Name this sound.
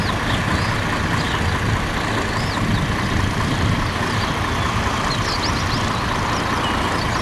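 bus engine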